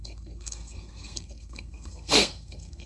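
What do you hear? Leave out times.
Close-miked chewing and biting of pan-fried pork potstickers, with many small mouth clicks and crunches throughout.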